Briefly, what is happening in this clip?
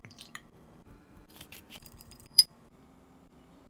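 Kitchen handling sounds from preparing and packing a lunchbox: scattered sharp clicks and taps of containers and utensils, with short stretches of rustling.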